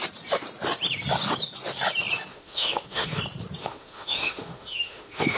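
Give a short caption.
A chase across grass: irregular thuds and rustling from running footfalls and a jostled camera, with short chirps in the background.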